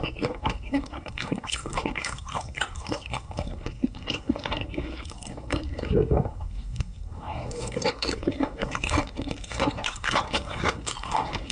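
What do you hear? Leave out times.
Close-miked chewing of grilled beef intestine (makchang), a dense run of short wet clicks and crackles.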